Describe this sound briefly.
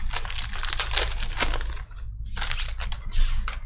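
A foil trading-card pack being torn open, its wrapper crinkling in rapid crackles.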